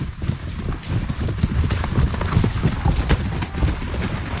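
Irregular clopping footfalls on a trail: a run of sharp knocks, louder in the middle.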